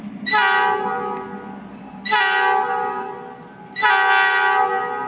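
EMD GP38 diesel locomotive's air horn sounding three blasts of about a second and a half to two seconds each, a chord of several notes at once. The locomotive's diesel engine runs low underneath.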